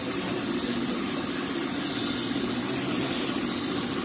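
Compressed-air spray gun hissing steadily as it atomizes spray-chrome solution into a fine mist. A steady low hum runs underneath.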